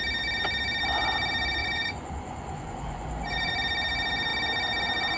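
A phone ringing with a trilling tone: two rings of about two seconds each, a pause of about a second and a half between them, over a low rumble.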